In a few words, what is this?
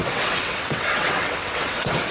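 sledgehammer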